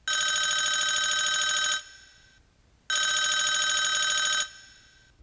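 A telephone ringing twice, each ring about a second and a half long with a fast warble, a short pause between the rings.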